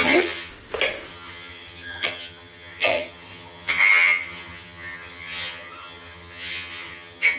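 Kitchen utensils knocking and clinking: a steel spoon and small ceramic spice bowls being set down and picked up, a few separate knocks with one louder ringing clink about four seconds in.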